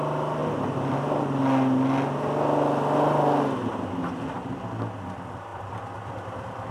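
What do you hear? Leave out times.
Super Rod racing car engine revving hard under racing load, its pitch climbing and falling again and again as it accelerates and backs off.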